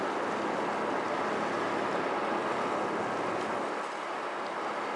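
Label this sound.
water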